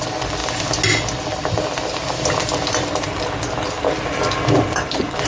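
Sesame-coated dough ball frying in hot oil in a steel pot: a steady, quiet sizzle and crackle. A sharp click about half a second in, and a few lighter ticks near the end.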